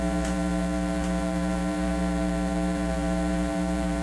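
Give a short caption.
Steady electrical mains hum with a buzz of many overtones, unchanging throughout, with a few faint clicks.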